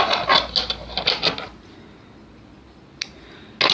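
Fingers working thread and a needle through a small needle-lace flower close to the microphone: a run of scratchy rubbing strokes for the first second and a half, then quiet with a single click about three seconds in.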